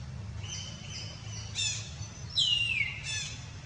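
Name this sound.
monkey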